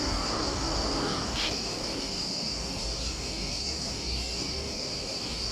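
Steady high-pitched drone of insects in the background, with soft rustling of cloth and thread as a needle is worked through linen in an embroidery hoop, and a short scratch about one and a half seconds in.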